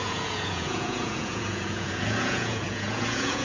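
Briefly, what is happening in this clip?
Jeep-style 4x4's engine running hard as it churns through deep mud, revs rising and falling, with mud and water splashing from the wheels.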